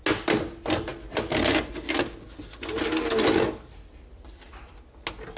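VHS cassette being loaded into a VCR: the tape-loading mechanism clicks and clunks several times and gives a short motor whir. A single button click comes near the end.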